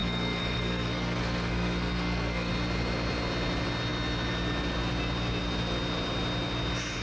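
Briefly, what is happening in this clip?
Thermwood M-90 five-axis CNC router running steadily, its spindle-driven cutter machining a pattern in MDF: a continuous machine noise with a steady high whine over low hums.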